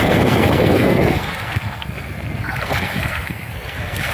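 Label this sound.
wind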